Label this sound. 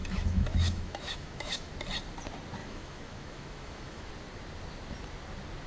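scraping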